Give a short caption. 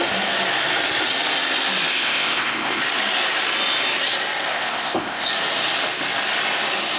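iRobot Roomba 630 robot vacuum running on carpet.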